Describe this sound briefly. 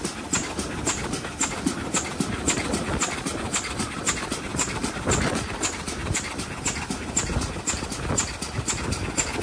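Prairie tank locomotive No. 5552, a 1928 Swindon-built GWR 2-6-2T, working a train.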